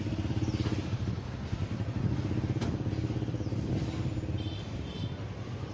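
A motorbike engine running close by at low speed, with a steady low hum and light street clatter.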